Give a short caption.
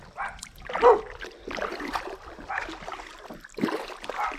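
A dog barking several times in short calls.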